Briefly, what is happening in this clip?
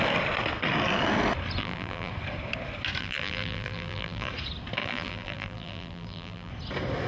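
Skateboards rolling on concrete and stone paving, broken by many sharp clacks of tails popping and boards landing as tricks are done one after another.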